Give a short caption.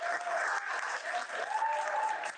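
Audience and panelists applauding.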